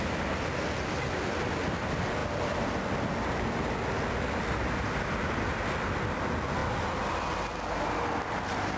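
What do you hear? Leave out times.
Steady traffic noise from cars and trucks passing on a multi-lane highway.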